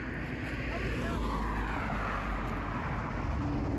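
A car passing by on the street: a steady rumble and rush of tyre noise that swells slightly and then eases.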